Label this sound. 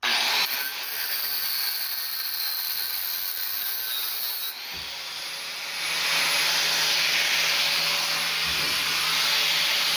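angle grinder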